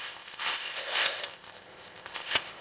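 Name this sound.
packaging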